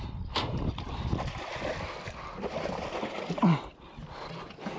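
Water splashing beside a boat as a reef shark attacks a hooked trevally at the surface, with a short loud sound that swoops in pitch about three and a half seconds in.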